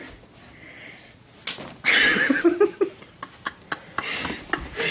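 A sharp slap about one and a half seconds in, followed by a startled cry and a string of short knocks and scuffling as the sleeper wakes.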